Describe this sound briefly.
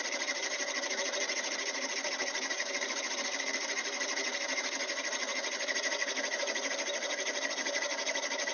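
Diamond whetstone on a guided-rod knife sharpener scraping rapidly back and forth along a steel steak knife's edge, a continuous, steady rasping with a few held tones underneath.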